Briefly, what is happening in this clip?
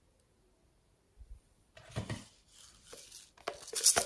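Small plastic bottles, glitter containers and metal tweezers being handled over a slime tray: irregular clicks, taps and rattles, bunched into two busier spells.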